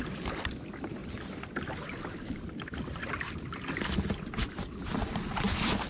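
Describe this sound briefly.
Water lapping and sloshing against a kayak hull, with a few short knocks scattered through it.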